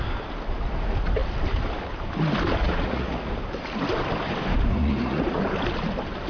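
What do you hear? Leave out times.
Wind rumbling on the microphone over sea swell washing around a kayak beside rocks.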